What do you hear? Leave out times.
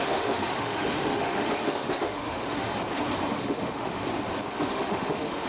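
Train running, heard from on board: a steady rumble with the wheels clattering over the rails.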